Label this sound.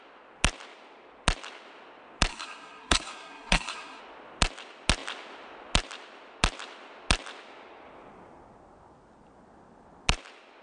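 pistol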